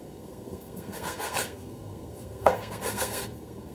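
Knife slicing soaked salt cod into thin pieces on a wooden cutting board: faint scraping strokes, with one short knock about two and a half seconds in.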